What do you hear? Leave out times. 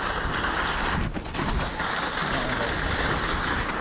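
Skis sliding and carving on packed snow, a continuous scraping hiss that swells and fades as the skier turns, mixed with wind rushing over the microphone.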